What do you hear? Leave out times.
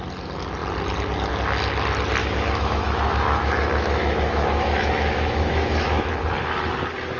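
Britten-Norman BN-2A Islander's twin piston engines and propellers droning at takeoff power during the takeoff roll and climb-out.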